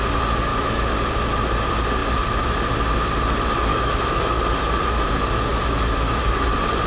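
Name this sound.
airplane engine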